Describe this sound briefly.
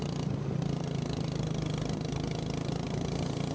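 Go-kart engine running steadily, its pitch rising and falling a little as the throttle changes.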